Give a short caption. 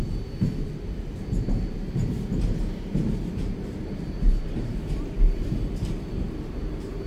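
A train running past on the tracks.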